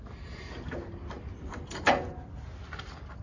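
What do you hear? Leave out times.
Light clicks and rustles of things being handled at a workbench.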